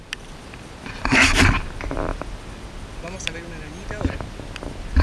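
A person's voice: a short, loud breathy burst about one and a half seconds in, like a sneeze or a burst of laughter, then fainter vocal sounds.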